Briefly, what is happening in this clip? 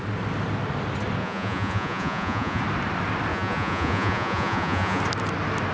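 Steady outdoor background noise: a low hum under an even hiss, like distant road traffic, with no clear engine rhythm.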